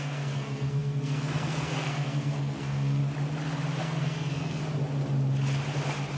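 Small sea waves breaking and washing onto the sand, swelling and easing, with wind on the microphone. Under it runs a steady low motor hum.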